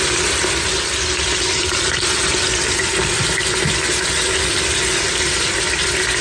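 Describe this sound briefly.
Marinated oxtail pieces sizzling as they brown in hot vegetable oil in an Instant Pot's stainless inner pot on the sauté setting.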